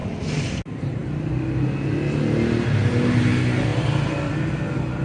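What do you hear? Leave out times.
Steady road traffic with engines running and vehicles passing.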